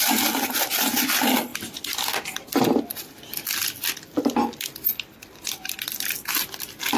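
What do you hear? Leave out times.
Plastic biscuit wrappers crinkling and being cut open with large scissors, with a few short knocks as things go into a steel bowl.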